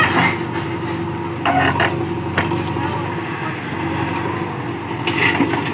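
JCB 3DX backhoe loader's diesel engine running steadily while its backhoe bucket dumps soil into a tractor trolley, with a few short knocks and clatters from the bucket and falling soil.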